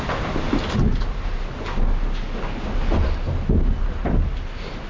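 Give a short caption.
A hardcover book being opened and its paper pages leafed through and handled close to a microphone: an irregular run of rustles and soft knocks.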